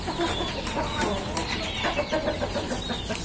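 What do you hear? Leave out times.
Chickens clucking faintly, with many short high chirps mixed in.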